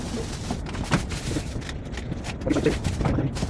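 Irregular knocks and clatter of kitchen things being handled, over a steady background hiss.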